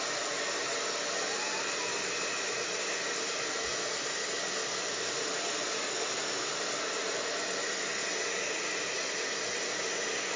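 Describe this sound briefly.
Handheld hair dryer switched on and blowing steadily, aimed at a canvas to dry wet acrylic paint.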